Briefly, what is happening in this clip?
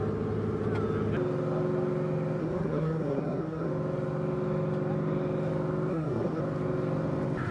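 Boat engine running steadily with a constant hum.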